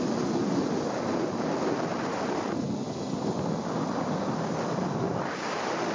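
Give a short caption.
Steady rush of wind over the microphone of a camera speeding down a zipline, rising and falling a little in strength.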